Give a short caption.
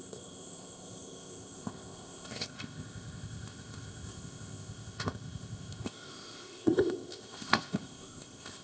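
Knife chopping onion: a few scattered chops.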